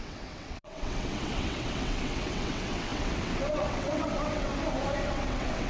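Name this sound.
waterfall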